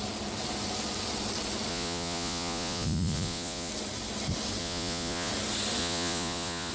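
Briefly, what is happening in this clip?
Minced-meat kebab patties sizzling steadily on a hot ridged grill, the raw ones searing on their first side.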